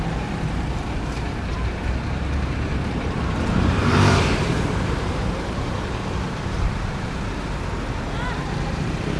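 Street traffic with a steady low engine rumble. About three and a half seconds in, vehicle noise swells loudly and fades again.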